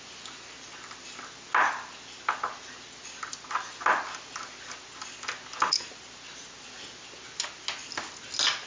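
Small, sharp metal clicks and clinks of a fine screwdriver working the tiny screws of a brass wheel holder, with a small brass part set down on the bench near the end.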